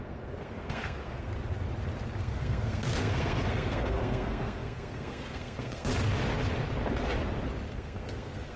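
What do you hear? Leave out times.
Daylight aerial fireworks.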